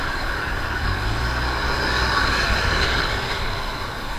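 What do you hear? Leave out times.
Street traffic at a city crossing.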